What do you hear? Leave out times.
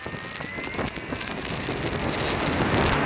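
Loud rushing wind noise on the microphone of a camera riding on an electric E-flite Air Tractor RC plane in flight. The motor and propeller whine glides faintly up and down beneath it. The sound changes abruptly a few times.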